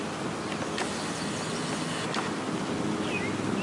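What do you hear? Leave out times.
Outdoor ambience: a steady low hiss with scattered short, high bird chirps now and then.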